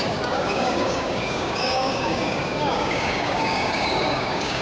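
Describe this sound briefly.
Badminton play in an echoing sports hall.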